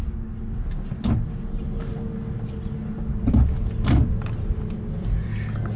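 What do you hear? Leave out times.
Scattered knocks and clicks from someone shifting about and handling things in a car's cabin, over a faint steady hum.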